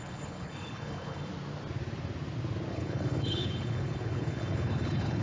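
Street traffic of motorbikes and other vehicles: a steady low rumble that grows louder, with a brief high-pitched tone about three and a half seconds in.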